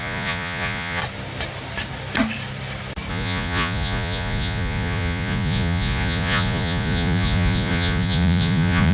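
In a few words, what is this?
wood chopping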